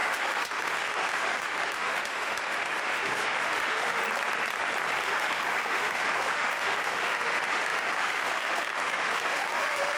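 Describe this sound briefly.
Large theatre audience applauding at a curtain call, a dense, steady clapping that runs on without a break, with a few voices calling out above it.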